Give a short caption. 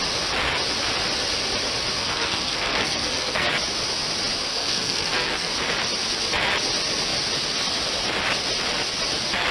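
Steady hiss of an ultrasonic cleaning tank running its 28 kHz and 72 kHz transducers at 450 W, the audible noise of cavitation in the water.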